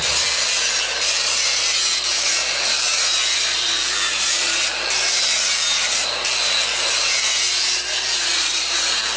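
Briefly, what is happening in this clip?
Handheld angle grinder with an abrasive disc grinding a horse's hoof, its motor pitch wavering as the disc is pressed against and eased off the hoof.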